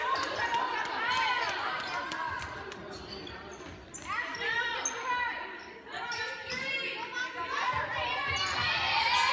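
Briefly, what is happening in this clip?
Basketball game play in a gym: a ball bouncing on the court and sneakers giving short squeaks on the floor, echoing in the hall.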